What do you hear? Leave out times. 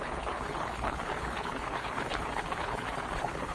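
Water at a rolling boil in a glass electric kettle: a steady bubbling rumble.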